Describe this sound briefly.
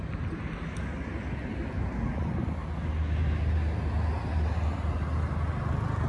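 Road traffic on a highway.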